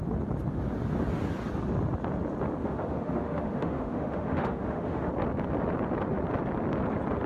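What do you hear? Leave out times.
Wind buffeting the microphone.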